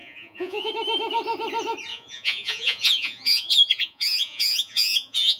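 Oriental magpie-robin singing: a lower, wavering call for over a second, then a fast run of sharp high whistles and chirps.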